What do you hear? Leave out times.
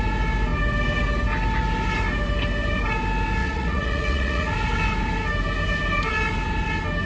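German two-tone fire engine siren (Martinshorn, "tatütata") alternating between a high and a low note in a steady repeating cycle, over the low rumble of the moving vehicle's engine and tyres.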